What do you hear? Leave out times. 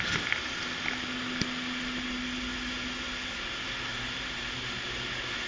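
Car engine and tyre noise, steady, while driving through a road tunnel.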